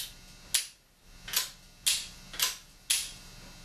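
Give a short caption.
Sharp clicks and knocks from working on a Colt Walker percussion revolver during final assembly.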